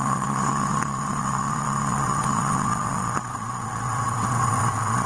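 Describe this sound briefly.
Off-road vehicle engine pulling along a dirt track.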